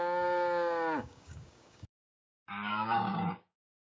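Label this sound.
cow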